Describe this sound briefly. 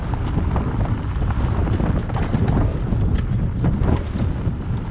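Wind buffeting the microphone of a bike-mounted camera while riding a rough dirt trail: a steady low rumble with scattered clicks and knocks from the bike jolting over the ground.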